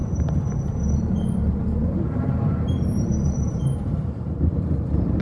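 Steady low rumble of a city bus heard from inside the passenger cabin.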